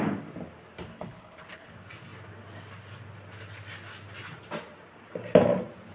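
Kitchen handling sounds at a gas stove while rotis are cooked on a tawa: a few light clicks and taps, then a louder knock about five seconds in, over a steady low hum.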